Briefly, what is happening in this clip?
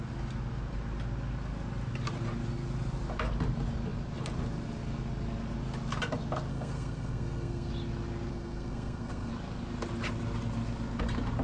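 A steady engine hum in the background, with scattered short knocks and taps as a plastic display unit is set into and lifted out of an aluminium dash cut-out.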